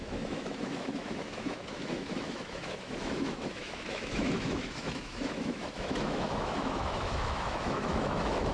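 Dog sled running over a packed snow trail: the runners scrape and rattle over the snow with a steady rumble, which grows louder about six seconds in.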